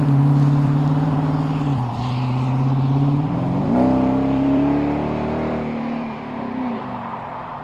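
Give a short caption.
Toyota Tundra V8 through an SPD true-dual 3-inch straight-through exhaust with X-pipe, accelerating.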